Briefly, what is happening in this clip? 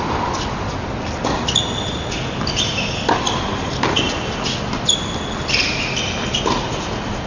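Tennis rally on a hard court.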